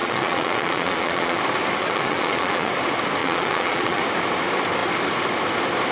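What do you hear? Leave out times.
Steady, even background hiss with no distinct clicks or other events.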